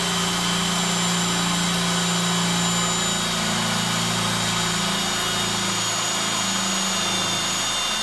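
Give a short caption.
Cordless drill boring a pilot hole out to a quarter inch through a metal bracket.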